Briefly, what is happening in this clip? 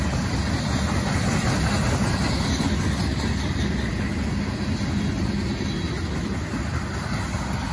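Freight train rolling past: a steady rumble of railcar wheels on the rails.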